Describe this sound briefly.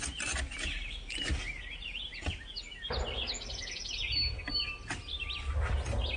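Metal spatula scraping and clicking on the clay oven's floor as it is worked under zucchini burgers that stick, a few sharp knocks at a time.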